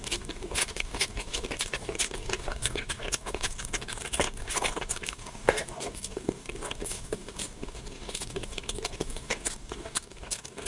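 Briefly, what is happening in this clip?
Close-miked eating sounds: a metal spoon clinking and scraping inside a clay cup of noodles, with chewing in between. The clicks and scrapes come irregularly.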